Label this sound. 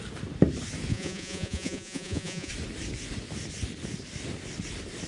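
whiteboard eraser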